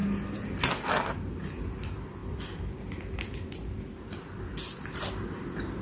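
Paper sandwich wrapper crinkling in short, scattered crackles as it is handled, with a bite and close-up chewing of the sandwich.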